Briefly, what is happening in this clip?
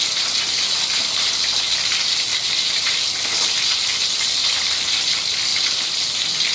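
Chicken frying in oil in an aluminium wok: a steady sizzle with small crackles and spits.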